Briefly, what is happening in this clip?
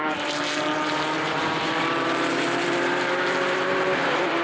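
Several historic single-seater formula racing cars accelerating hard, their engine notes climbing in pitch and dropping back at each upshift, with more than one car heard at once as they follow each other.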